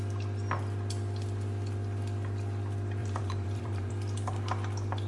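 A steady low electrical hum, with a few faint clicks and light handling sounds as a spring-roll wrapper is folded around filling in a ceramic bowl.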